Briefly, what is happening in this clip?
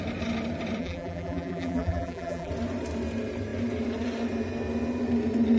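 Delta 3D printer's stepper motors humming and whining as the print head moves around laying down a first layer, with a steady low rumble underneath.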